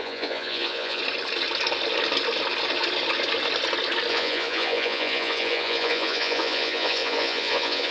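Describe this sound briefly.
Wash water from a Panasonic top-load washing machine rushing out through its drain hose into a floor drain.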